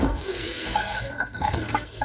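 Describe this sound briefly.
Wet sponge wiping and swishing water around a stainless-steel sink basin while baking-soda residue is rinsed off.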